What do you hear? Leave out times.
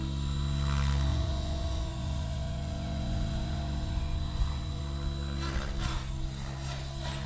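Radio-controlled model helicopter flying.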